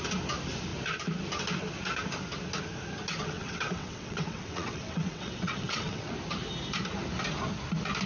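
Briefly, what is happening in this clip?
A metal ladle stirring in a large cooking pot, clinking and scraping against it in short, irregular strokes over a steady sizzling hiss.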